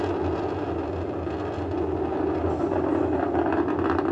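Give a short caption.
Steady rumbling noise of an Atlas V rocket's engines during ascent, even in level with no breaks.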